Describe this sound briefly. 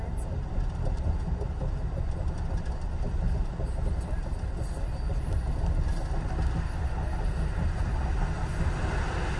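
Steady road noise inside a moving car's cabin at highway speed: a continuous low rumble of tyres and engine with a hiss of wind and passing traffic.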